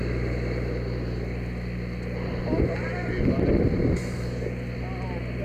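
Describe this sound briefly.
Fire engine's diesel engine running steadily, a low even drone.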